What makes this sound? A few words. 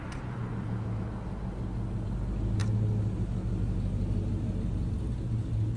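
power wheelchair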